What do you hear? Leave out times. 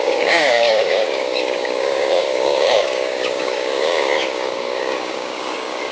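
Small dual-sport motorcycle engine running and being revved in short blips while the bike is pushed out of a muddy rut. The blips come several times.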